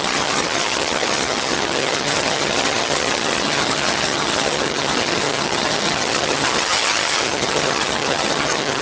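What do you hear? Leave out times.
Loud, steady wind rush on the microphone of a camera riding on a moving motorcycle, with the bike's engine and the surrounding traffic buried in the noise.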